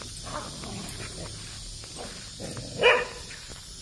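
Dogs play-wrestling, with one short bark about three seconds in and a fainter call about half a second in.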